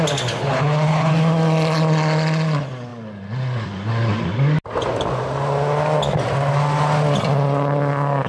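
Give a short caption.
Rally cars passing one after another at full speed, engines revving hard and rising and falling through the gear changes. There are four passes, each ending with an abrupt cut to the next.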